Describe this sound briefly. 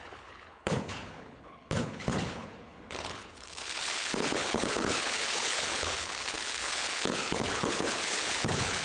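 Aerial fireworks show. Sharp bangs open the display.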